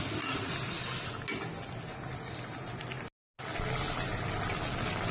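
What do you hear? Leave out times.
Small-fish curry gravy bubbling at a simmer in a metal kadai, a steady hiss. A spatula clicks against the pan a few times.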